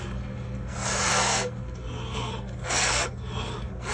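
A person blowing on wet acrylic pour paint to push it across the surface: three puffs of breath, the first the longest at about a second.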